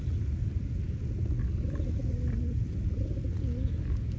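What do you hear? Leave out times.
A flock of feral rock pigeons cooing, many low wavering coos overlapping, over a steady low rumble.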